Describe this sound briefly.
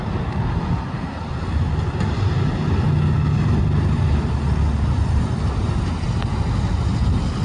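Kawasaki Ninja 300's parallel-twin engine running as the motorcycle rides up.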